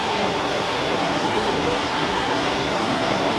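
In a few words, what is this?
river rapids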